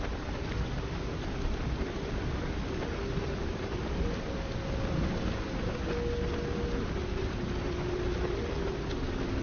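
Heavy rain drumming on a car's roof and windows, heard from inside the car, with a steady low rumble of thunder.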